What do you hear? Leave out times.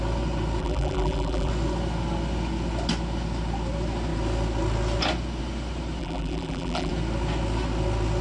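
JCB 3DX backhoe loader's diesel engine running steadily while it digs and loads soil, with a few sharp knocks.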